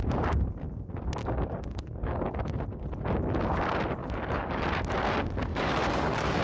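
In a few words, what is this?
wind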